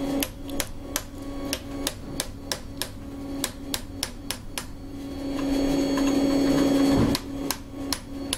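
Light hammer taps, about three a second, driving a round-ended steel punch into red-hot steel to sink and widen the eye sockets of a forged skull, over a steady low hum.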